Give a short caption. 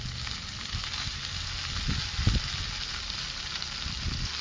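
Pieces of pork sizzling in hot oil in a pan, just added to fried onions, a steady frying hiss.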